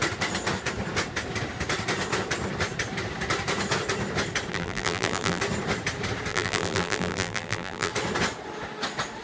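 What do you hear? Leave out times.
R160 subway train moving off along the track beside the platform. A steady hum of its equipment comes first.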